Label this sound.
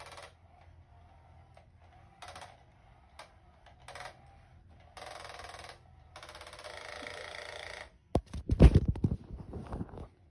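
dropped phone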